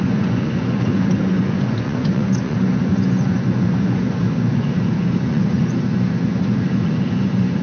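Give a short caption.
Engine hum and road noise heard from inside a moving vehicle.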